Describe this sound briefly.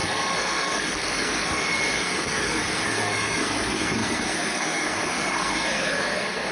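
Inse S600 cordless stick vacuum running: a steady rush of air with a faint whine as the floor head is pushed across tile.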